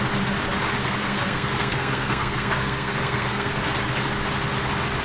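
Steady background hiss with a low hum, the constant noise of a small room, with a few faint ticks.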